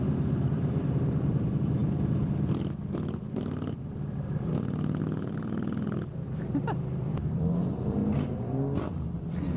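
Motorcycle engine and exhaust running under way, heard from the rider's position with road and wind noise. The note holds steady for about three seconds, then dips and rises as the throttle changes.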